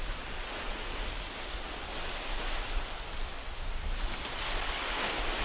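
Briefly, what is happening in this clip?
Wind-driven waves breaking and washing on a gravel lakeshore.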